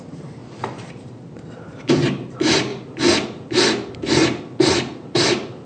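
Flat file scraping across the end of a small sapele block clamped in a vise, rounding it over: about seven even strokes, roughly two a second, starting about one and a half seconds in.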